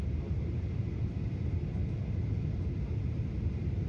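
Steady low rumble of jet airliner cabin noise in flight, the engines and airflow heard from inside the passenger cabin.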